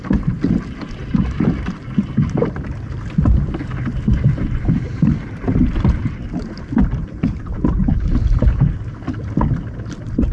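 Small waves lapping and slapping irregularly against the hull of a fishing boat, with a brief rush of noise near the end.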